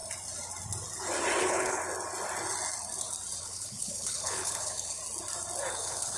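Stick (SMAW) arc welding on a steel pipe joint: the electrode arc makes a steady hissing crackle over a low hum, with a louder stretch about a second in.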